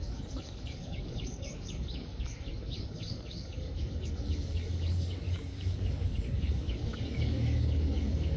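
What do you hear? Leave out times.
Small birds chirping in the background: many short, high calls.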